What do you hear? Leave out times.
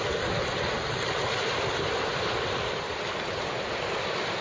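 Sea swell surging and breaking against rock in a narrow channel, with wind buffeting the microphone.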